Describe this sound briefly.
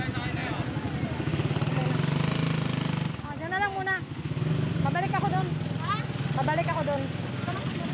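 Motorcycle engine running close by with a steady low rumble, with people's voices talking over it.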